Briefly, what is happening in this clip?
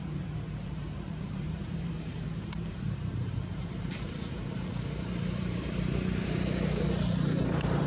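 Road traffic.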